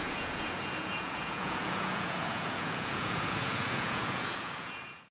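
Floodwater rushing through a street, a steady roar of water that cuts off abruptly near the end.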